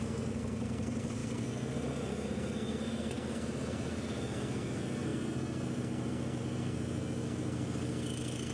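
Freshly rebuilt flathead engine in a Glasspar G2 roadster running steadily on its first run after the rebuild.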